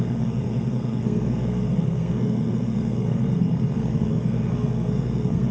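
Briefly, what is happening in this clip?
A loud, steady low drone with a rumbling undertone that holds without a break: a dark ambient sound-design bed of the kind laid under a horror trailer.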